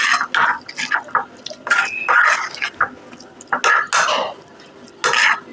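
A spoon stirring and pressing a thick, wet paste of mashed bottle gourd leaves and black cumin in a bowl, making a run of irregular squelching scrapes.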